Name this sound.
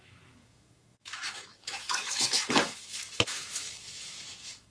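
plastic sheet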